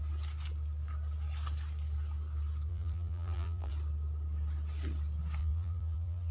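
Cow browsing in scrub: scattered rustles and snaps of leaves and twigs as it pulls at the brush, over a steady low hum and a steady high insect drone.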